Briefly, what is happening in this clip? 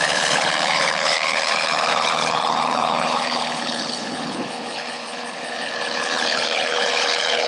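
Savage Outback light-sport plane's 180 hp Titan four-cylinder fuel-injected engine and propeller in a low flyby.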